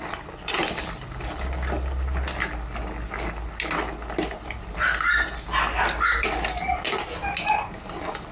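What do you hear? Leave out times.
Mussel soup with greens boiling in an aluminium pot.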